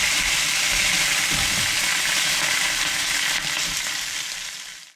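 Halved lobsters sizzling on a hot flat-top griddle plate sprinkled with coarse salt: a steady hiss with a few sharp crackles, fading out near the end.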